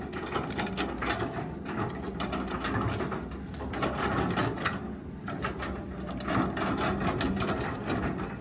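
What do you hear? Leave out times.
Excavator's diesel engine working, with frequent clanks and knocks of soil and rock being scooped and dropped into a dump truck's steel bed.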